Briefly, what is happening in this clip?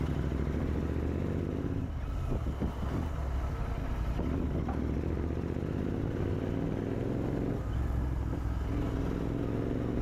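Royal Enfield Interceptor 650's parallel-twin engine with an aftermarket exhaust, ridden under acceleration. The engine note climbs in pitch several times, dropping back in between.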